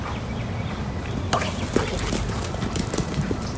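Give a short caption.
Low wind rumble on the microphone with scattered faint thuds and clicks.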